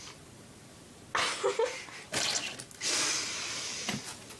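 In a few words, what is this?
voice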